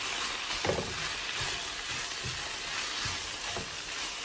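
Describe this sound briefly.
Spicy chicken, rice cakes and vegetables sizzling in a nonstick frying pan as they are stir-fried with a silicone spatula. A steady hiss runs throughout, with a few short knocks of the spatula against the pan.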